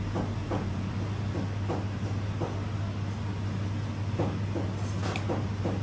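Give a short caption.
A steady low machine hum, with light, irregular clicks and taps from a flat filling knife scraping and tapping the plate while dumplings are filled and folded by hand.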